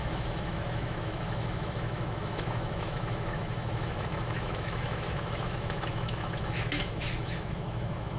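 Red berbere-and-onion sauce sizzling and bubbling in a pot after hot water has been stirred in, stirred with a wooden spoon. A few sharp knocks of the spoon against the pot come near the end, the loudest just before it finishes.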